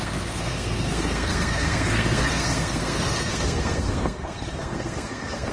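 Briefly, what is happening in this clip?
Mil Mi-8-type helicopter's turbines running close by.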